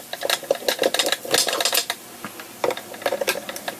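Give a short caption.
Hand screwdriver backing small screws out of a plastic light housing, with irregular clicks and rattles of the driver and plastic and the small metal screws set down on the desk one after another.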